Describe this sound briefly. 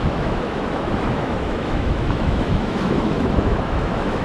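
Sea surf breaking on the beach, with wind buffeting the microphone.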